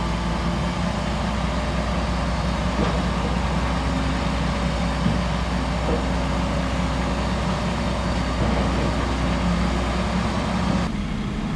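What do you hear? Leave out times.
Komatsu D58E crawler dozer's diesel engine running steadily under work.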